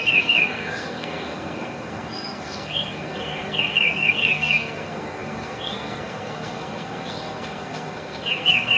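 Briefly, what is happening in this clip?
A bird calling: a few scattered chirps.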